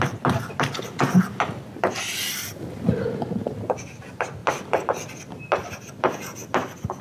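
Chalk writing on a blackboard: a quick run of taps and short scratches as the letters are formed, with one longer scrape a little over one and a half seconds in as a word is underlined.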